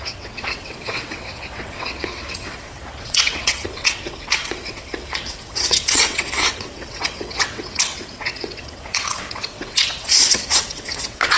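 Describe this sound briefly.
Person eating chow mein noodles close to the microphone: irregular chewing, lip smacks and wet mouth sounds.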